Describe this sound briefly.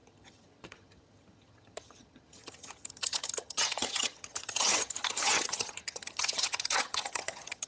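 Foil wrapper of a Bowman Sterling baseball card pack being torn open and crinkled by hand.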